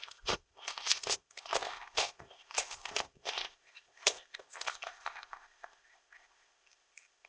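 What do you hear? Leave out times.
Fluffy slime with small beads mixed in being squeezed, kneaded and stretched by hand.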